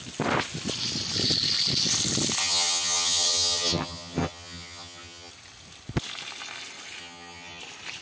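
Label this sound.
garden hose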